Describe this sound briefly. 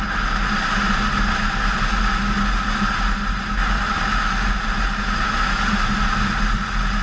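BMW K1600GTL motorcycle's inline-six engine running at a steady cruise, with wind and road noise. The hum holds even throughout, with no revving or shifting.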